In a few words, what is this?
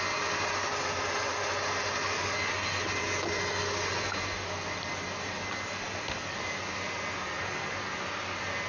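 kitchen machinery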